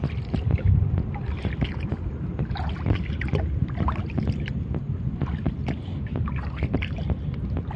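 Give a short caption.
Shallow seawater sloshing and splashing, with many small irregular clicks and knocks over a steady low rumble.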